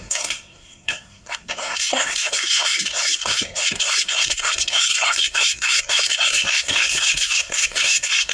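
Flat wire whisk beating a thick flour, icing sugar and egg-white batter in a plastic measuring jug: rapid scratchy strokes of the wires against the jug, starting about a second in after a couple of light clicks.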